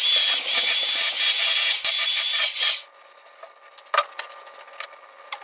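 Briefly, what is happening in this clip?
Handheld belt sander running with a steady high whine as it sands a curved wooden board.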